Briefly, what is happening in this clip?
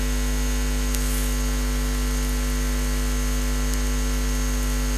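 Steady electrical mains hum with faint hiss, unchanging throughout.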